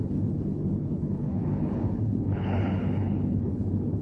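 Steady low hum in a quiet prayer hall, with one short breath or sniff about two seconds in.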